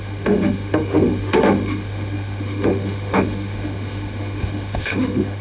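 Handling noise from a metal switch module (line card) being picked up and lined up with its slot in an HP ProCurve switch chassis: a series of short knocks, clatters and rubs of metal and circuit board. A steady low hum runs underneath.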